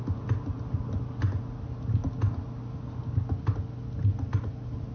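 Irregular clicks of a computer mouse and keyboard, about two or three a second, as the Alt key and mouse button are pressed in turn to sample and paint with Photoshop's clone stamp tool. A steady low hum runs underneath.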